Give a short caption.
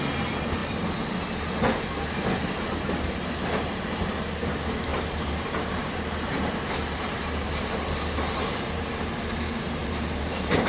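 Hydraulic excavators' diesel engines running with a steady low drone.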